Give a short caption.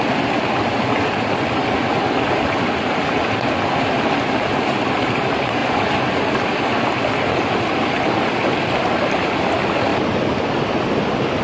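Steady rushing of a shallow river flowing over stones.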